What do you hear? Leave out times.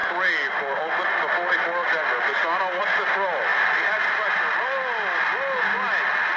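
Radio broadcast of an American football game: an announcer's voice over a steady background hiss.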